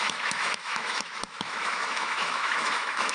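Audience applause: a steady patter of many hands clapping, with a few sharper single claps standing out close by.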